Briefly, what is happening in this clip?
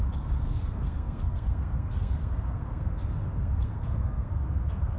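Many short high chirps of small birds, scattered irregularly over a steady low rumble.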